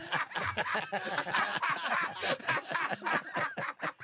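A group of men laughing hard together, chuckles and snickers overlapping, right after a joke.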